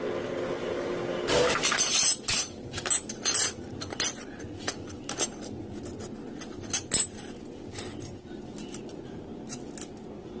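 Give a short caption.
Sharp metallic clinks and clanks from the steel locking pin and its attached chain on a homemade rebar bending jig being pulled out and handled.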